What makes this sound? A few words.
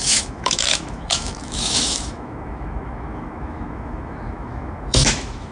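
BB gun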